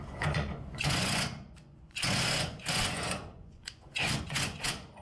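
Hercules HCB84B 20V brushless 1/2-inch impact wrench set to speed 2, hammering on a trailer hitch ball nut through a 29 mm socket. It runs in about five short bursts with brief pauses between.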